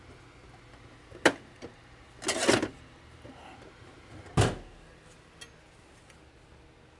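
Tools being handled on a workbench: a sharp knock, a brief clatter about a second later, then another sharp knock, with quiet between them.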